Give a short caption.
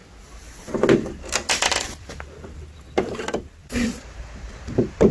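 Handling noises: four short bouts of knocks and scrapes as hard objects are moved and set down.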